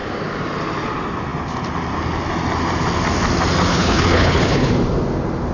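A motor vehicle's engine running with a loud rushing noise, swelling louder about four seconds in and easing off near the end.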